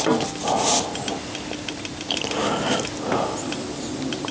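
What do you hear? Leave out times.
Paintbrush scrubbing and stroking across watercolour paper in irregular short scratchy strokes, with a faint steady hum underneath.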